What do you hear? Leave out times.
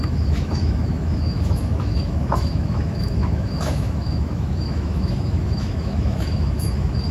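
A cricket chirping in a steady, evenly spaced run of short high chirps, over a steady low rumble.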